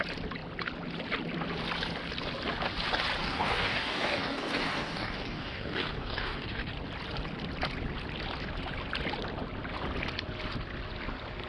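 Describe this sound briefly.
Wind buffeting the microphone and choppy lake water splashing against a kayak's hull as it is paddled through waves, with many small splashes.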